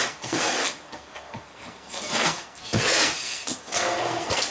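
A cardboard shipping box slid and handled on a tabletop, then its packing tape pulled and torn off the top: several separate bursts of scraping and tearing noise.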